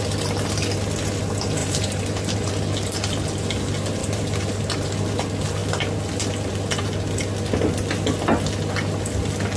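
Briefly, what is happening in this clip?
Mackerel fillets sizzling in hot oil in a frying pan as more fillets are laid in.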